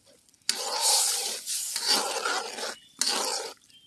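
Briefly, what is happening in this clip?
Chopped stem-amaranth pieces frying with spices in an aluminium karai, sizzling steadily while a metal ladle stirs and scrapes the pan in regular strokes.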